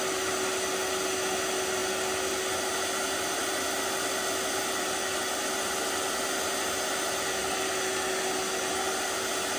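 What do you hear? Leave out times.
Vax OnePWR cordless portable carpet cleaner's suction motor running steadily with a constant whine while its hand tool is drawn over wet carpet to extract liquid.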